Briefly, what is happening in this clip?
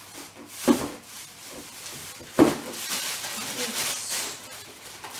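Plastic shopping bags rustling and crinkling as things are rummaged out of a cardboard box.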